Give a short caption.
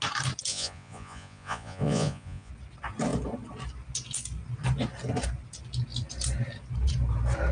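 Small metal objects clinking and jingling as they are handled: an irregular string of sharp chinks.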